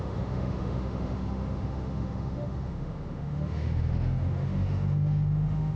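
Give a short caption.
Semi truck's diesel engine running with road noise while driving, a steady low rumble.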